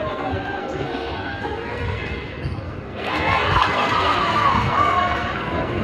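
A basketball bouncing on a hardwood gym floor during play, with players and spectators calling out in the hall. The voices grow louder about three seconds in.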